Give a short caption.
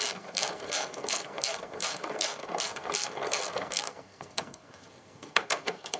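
Hand socket ratchet clicking in rapid runs as it turns the nuts on a car battery's terminal clamp and hold-down bar, with short pauses between runs.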